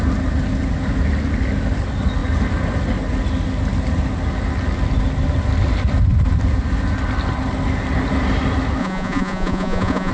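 The engines of the plough dredger Fastnet Sound make a steady low drone as the vessel tows its plough through the channel. A brief low buffet of wind on the microphone comes about halfway through.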